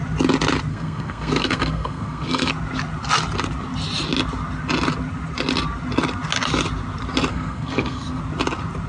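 Crunching and chewing of dried vegetable and fruit chips, with irregular crisp cracks about once a second.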